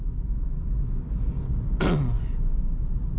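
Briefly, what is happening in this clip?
Steady low rumble of a Suzuki Ertiga's engine and tyres heard from inside the cabin while driving.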